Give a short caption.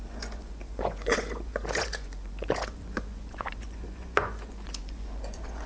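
Close-miked chewing of a mouthful of fried-chicken burger, with wet mouth clicks and crunches.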